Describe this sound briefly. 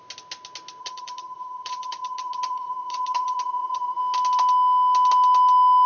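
Relays in a Sound Skulptor MC624 monitor controller clicking in quick runs as its volume is stepped up. Meanwhile a steady test tone from a Yamaha monitor speaker rises from barely audible to loud.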